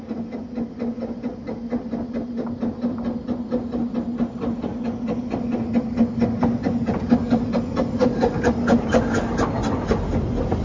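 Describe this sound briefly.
Narrow-gauge Ffestiniog Railway double Fairlie steam locomotive and its carriages approaching and running past close by.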